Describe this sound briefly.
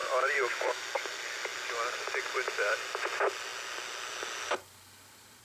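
A voice received over FM two-way radio, thin and narrow with steady hiss behind it, from a Yaesu FTM-400DR transceiver through its external speaker.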